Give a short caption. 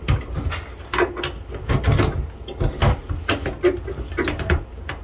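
Irregular clicks, taps and knocks of hands handling the internal power supply and its cable connectors inside a network switch's sheet-metal chassis, working them loose.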